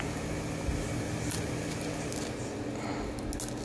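Knife blade slitting the plastic shrink wrap on a CD sleeve: a few faint clicks and scratches, the clearest about one and a half seconds in, over a steady low hum.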